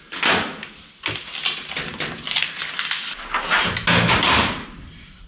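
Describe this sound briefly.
Old wooden chair squeaking and creaking under a seated person shifting his weight, mixed with short rustles and light knocks from a vinyl decal and its backing paper being handled. The sounds come as a string of separate bursts.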